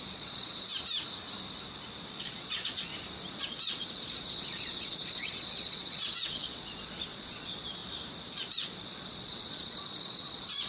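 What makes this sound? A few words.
bird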